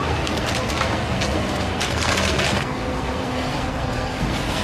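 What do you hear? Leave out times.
Gas burner running steadily under a wok of simmering sauce.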